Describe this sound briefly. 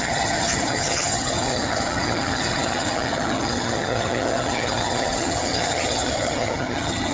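Claas Jaguar 870 self-propelled forage harvester chopping standing maize for silage.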